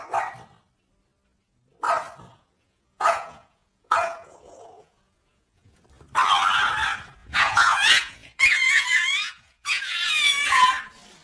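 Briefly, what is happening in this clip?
An animal crying out over and over.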